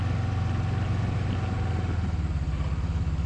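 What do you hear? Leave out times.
Ski-Doo Expedition SE snowmobile engine running while riding a snowy trail, heard from the rider's seat.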